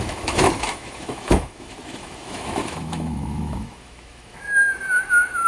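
A person snoring: a low rough snore followed by a wavering whistle on the out-breath that drifts slightly down in pitch, after a few knocks and rustles near the start.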